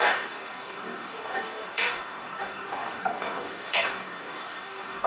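Diced onion and curry leaves sizzling steadily in hot oil in a nonstick frying pan while a wooden spatula stirs them, with four sharp scrapes of the spatula against the pan.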